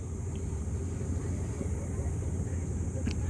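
Steady low rumble of distant engines, with a faint click near the end.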